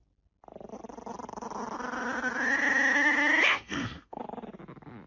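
A small puppy growling: one drawn-out growl that rises in pitch and grows louder for about three seconds, breaking off in a sharp high note, then a few fainter short growls.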